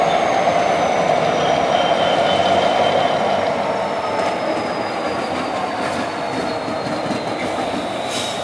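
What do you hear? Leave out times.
Class 66 diesel locomotive, a two-stroke V12, running as it approaches slowly hauling a dead Class 803 electric unit. Its steady running sound carries a thin high whine that slowly falls in pitch.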